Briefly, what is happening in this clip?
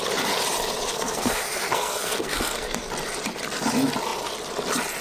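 Spoon stirring veal, mushrooms and herbs in a hot pressure-cooker pot: a steady sizzle with small scraping clicks of the spoon against the pot.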